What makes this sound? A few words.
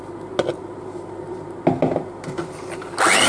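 hand mixer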